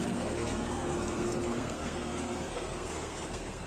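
Steady rushing of flowing water, an even hiss with no rhythm.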